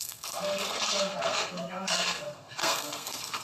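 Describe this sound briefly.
A rice-flour paratha frying in ghee on a flat tawa, sizzling in long stretches, while a steel spatula presses it and scrapes and clicks against the griddle.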